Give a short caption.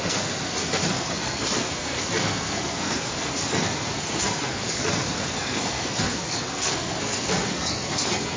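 Packaging line running: the belt conveyors of a checkweigher and the packing machine feeding it make a steady mechanical clatter.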